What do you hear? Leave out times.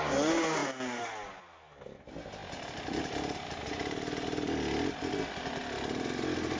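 Dirt bike engines revving up and down in repeated throttle blips as the bikes are ridden over a log obstacle.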